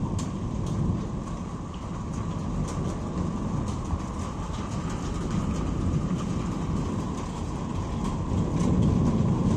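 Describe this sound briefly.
Steady rain.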